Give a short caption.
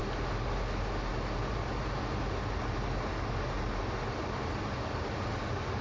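Steady car cabin noise while driving: low engine and road rumble with tyre hiss, heard from inside the car.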